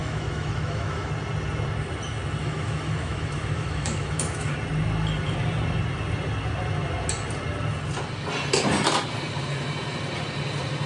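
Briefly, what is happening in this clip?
Belt-driven metal-turning lathe running with a steady low hum.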